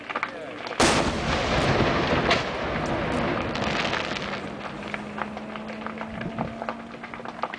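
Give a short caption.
Aerial firework shells going off.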